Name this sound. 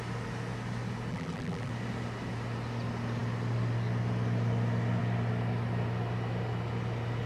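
engine drone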